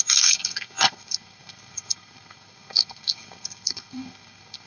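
Paper card stock being handled on a craft mat: a brief rustle at the start, one sharp tap about a second in, then a few faint light clicks.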